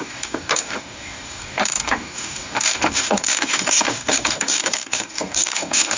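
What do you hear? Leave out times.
Socket ratchet with a 10 mm socket clicking rapidly as it backs out the headlight mounting bolts.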